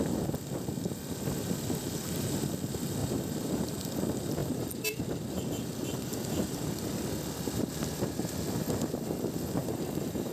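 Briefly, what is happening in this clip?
Steady rush of wind and engine noise from a motorcycle being ridden on the road.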